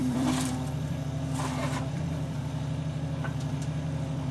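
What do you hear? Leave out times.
A 360° excavator's diesel engine running steadily, with a Baughans bucket crusher working off its hammer circuit. Scattered knocks.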